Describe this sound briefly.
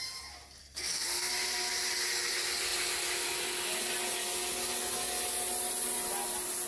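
Electric pressure washer running, its jet hissing as it sprays water onto air-conditioner coils, with the steady whine of its pump motor underneath.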